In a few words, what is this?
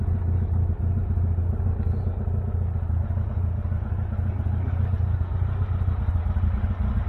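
car engine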